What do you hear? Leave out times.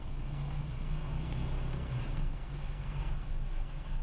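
Harley-Davidson Street Glide's V-twin engine running steadily under way, with a constant rush of wind, heard from behind the windshield.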